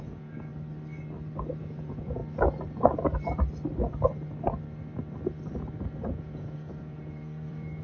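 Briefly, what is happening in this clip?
A motorboat's engine runs at a steady low drone while the hull cuts through choppy water.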